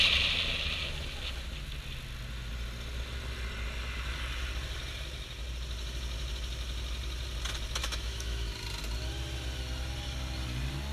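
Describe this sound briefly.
Kawasaki Zephyr 750's air-cooled inline-four engine under way, its pitch climbing in three long rising sweeps as it accelerates through the gears, over a steady low rumble. Wind rushes over the microphone, coming and going.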